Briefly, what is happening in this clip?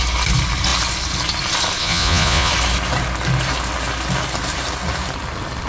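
Pork and marinated squid with vegetables sizzling as they are stir-fried in a nonstick frying pan.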